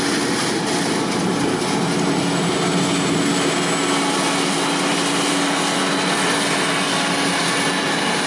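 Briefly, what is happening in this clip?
Farm machinery running steadily during maize chopping.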